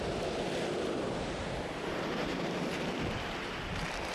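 Ocean surf washing on the beach, with wind buffeting the microphone.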